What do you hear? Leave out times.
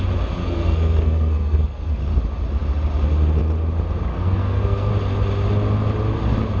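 A Super Pro racing truck's engine at racing speed, heard from on board. The revs climb and fall again and again as it laps the oval, with brief drops as the throttle comes off.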